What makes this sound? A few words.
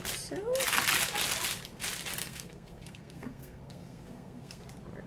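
parchment paper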